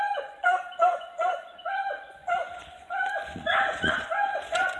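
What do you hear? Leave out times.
Rabbit hounds baying on a rabbit's trail.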